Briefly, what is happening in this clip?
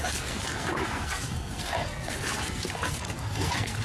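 A dog at play, making scattered short vocal noises, with occasional clicks and knocks over a steady low hum.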